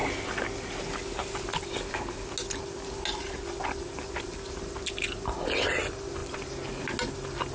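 A person chewing a mouthful of rice and salmon larb close to the microphone, with scattered light clinks of a spoon against a bowl as more is scooped up. A faint steady hum runs underneath.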